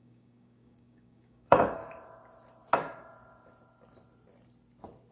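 Glass mixing bowl knocked twice as a cheese mixture is scraped out of it with a spatula: two sharp ringing clinks about a second apart, each dying away, then a softer knock near the end.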